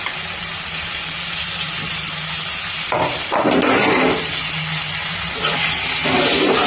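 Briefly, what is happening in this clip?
Raw mutton pieces sizzling in hot oil and onion-spice masala in a non-stick wok, with a spoon stirring and scraping them around.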